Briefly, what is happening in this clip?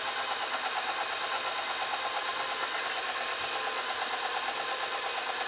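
KitchenAid stand mixer running with its flat paddle beater turning through thick cookie dough: a steady motor whir with a fast, regular pulsing.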